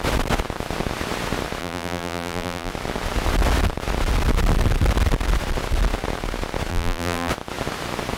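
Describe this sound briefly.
Loud, crackling static hiss, the noise an analog FPV video receiver records on its audio channel.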